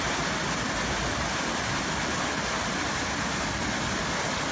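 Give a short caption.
Mountain creek rushing and splashing over granite boulders in small cascades.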